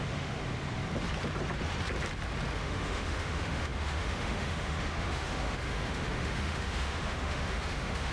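Inside the cabin of a Boeing 777-300ER landing: a loud, steady roar with a deep rumble, turning rougher and rattly about a second in as the aircraft rolls out on the runway.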